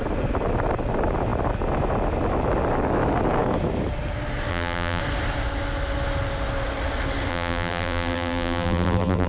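Wind rushing over the microphone while riding, a constant low rumble. From about halfway through, a steady hum holding two pitches runs for roughly five seconds and then stops.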